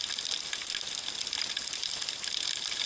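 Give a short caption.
Underwater crackling: a dense, steady patter of countless tiny sharp clicks, the reef chorus of snapping shrimp picked up by a submerged camera.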